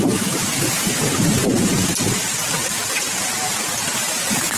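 Low, gusty rumbling of wind and handling noise on a handheld microphone carried outdoors, strongest in the first two seconds, over a steady hiss, with one sharp click near the end.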